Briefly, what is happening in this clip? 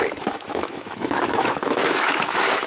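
Handling noise.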